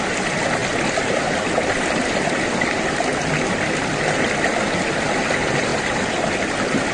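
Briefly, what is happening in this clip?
Stream water running steadily: an even, unbroken rush of flowing water.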